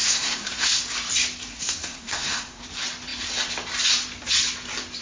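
Plastic protective wrapping being pulled and peeled off the tubes of a bassinet frame: a run of irregular crinkling and rustling, about two rustles a second.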